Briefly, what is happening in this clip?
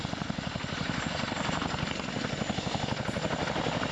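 Two RAF Chinook tandem-rotor helicopters flying toward the microphone, the rotors beating rapidly over a steady high whine.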